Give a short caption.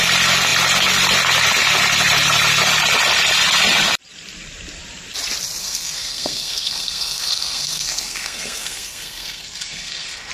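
Birds calling with short chirps and brief rising whistles over quiet outdoor ambience.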